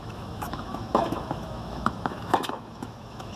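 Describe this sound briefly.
Tennis balls struck by rackets and bouncing on a hard court during a baseline rally.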